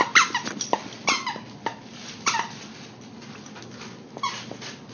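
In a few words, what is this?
squeaky toy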